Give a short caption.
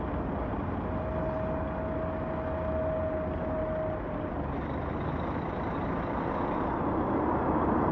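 Heavy-haul truck's diesel engine running steadily under load as it slowly pulls a long multi-axle trailer, with tyre and gravel rumble. A steady tone comes and goes over the first two-thirds.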